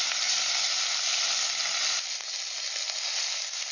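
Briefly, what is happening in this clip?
Chopped bell peppers and onion frying in a cast iron skillet.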